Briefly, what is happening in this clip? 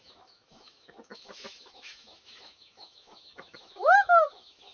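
Hens clucking, with a few separate arching calls that rise and fall in pitch.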